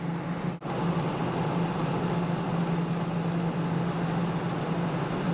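Steady background hum and hiss of an arcade, with a constant low hum underneath; it drops out for an instant about half a second in.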